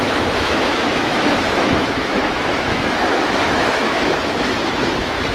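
Steady wash of sea waves breaking among the pier's concrete tetrapods, with wind buffeting the microphone underneath.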